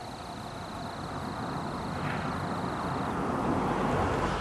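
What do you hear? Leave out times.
Outdoor field ambience.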